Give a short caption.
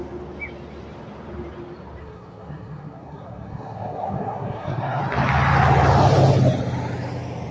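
Road traffic on a two-lane road: engines running as cars and trucks pass.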